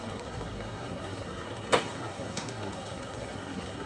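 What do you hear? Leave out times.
Stew simmering in a stainless steel pot on an induction cooktop, a steady hiss of bubbling.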